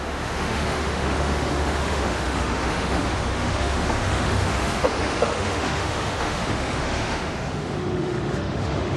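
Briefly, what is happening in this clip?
Steady rushing noise of wind and water, heavy in the low end.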